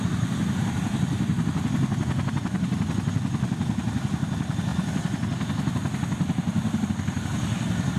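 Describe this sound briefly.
Boeing CH-47 Chinook on the ground with its two turboshaft engines running and both tandem rotors turning: a steady, rapid rotor chop with a high, thin turbine whine over it.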